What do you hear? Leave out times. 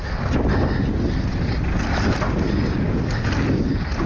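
Mountain bike running fast down a dirt trail: steady wind rush over the mounted camera's microphone mixed with tyre noise on the dirt, and frequent rattles and knocks from the bike over bumps.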